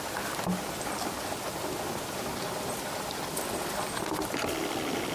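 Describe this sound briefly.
Japanese macaques breaking twigs and bark while foraging in a tree.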